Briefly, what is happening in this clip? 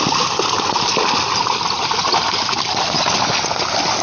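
Pair of bullocks' hooves splashing and squelching through flooded paddy mud at a walk as they drag a wooden levelling plank, with irregular small splashes over a steady wash of water and mud.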